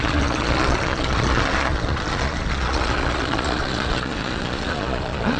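Wind rushing over an action camera's microphone together with the rumble of a Haibike Dwnhll 8.0 downhill mountain bike rolling fast over a dry gravel dirt track. A laugh starts near the end.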